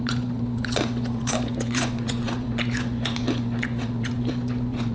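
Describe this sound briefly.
Close-miked chewing and crunching of seafood Alfredo nachos on homemade chips, a run of small irregular crunches and mouth clicks, over a steady low electrical hum.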